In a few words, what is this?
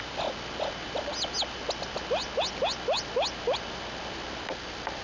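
grouse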